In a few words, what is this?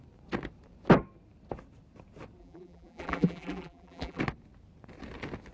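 knocks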